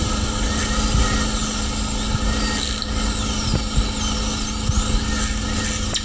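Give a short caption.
Dental drill handpiece running continuously as it cuts at an impacted third molar, a steady whine whose pitch wavers as it bears on the tooth, with a few brief clicks.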